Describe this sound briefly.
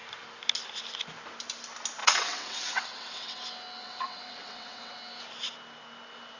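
Clicks and knocks of hands working the controls at the handlebar of a 2007 Suzuki Boulevard M50.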